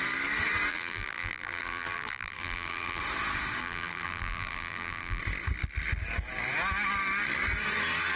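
Motocross bike engine revving up and down as it is ridden hard over the track, heard close from an onboard camera. Wind rumbles on the microphone, and there are a few sharp knocks.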